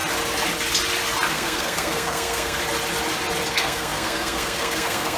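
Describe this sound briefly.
Steady rushing machinery noise from a microwave grease reactor plant, with a constant mid-pitched hum; a few faint ticks come through now and then.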